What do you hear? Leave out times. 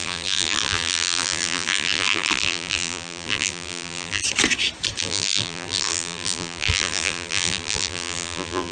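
A large sheet of wrapping paper rustling and crackling as it is folded by hand and pressed and creased flat against a tabletop, with irregular sharp crinkles and soft slides.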